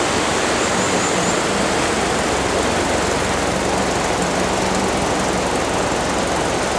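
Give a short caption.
A steady, even rushing noise.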